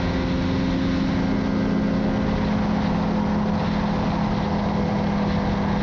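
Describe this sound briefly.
Ski-Doo Renegade snowmobile engine running under way.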